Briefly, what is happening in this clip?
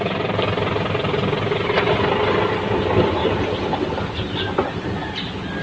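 A faint, steady engine hum, like a motor idling, with a few light clicks.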